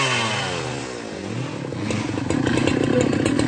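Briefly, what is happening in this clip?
Husqvarna 395XP two-stroke chainsaw idling.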